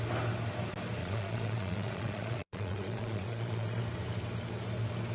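Beef sizzling in a pan over a steady low mechanical hum, as of a kitchen fan or hood running. The sound drops out for a moment just under two and a half seconds in, then goes on unchanged.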